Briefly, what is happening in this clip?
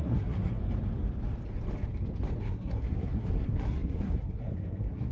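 A vehicle driving at road speed: steady engine and road noise, heaviest in the low end, with no breaks.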